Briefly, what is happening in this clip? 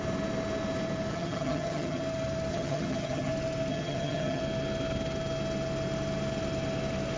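Helicopter engine and rotor noise during takeoff and climb.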